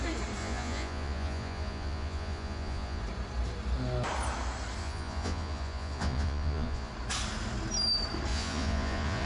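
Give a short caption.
City bus engines running: a Mercedes-Benz Citaro rumbles steadily at a stop.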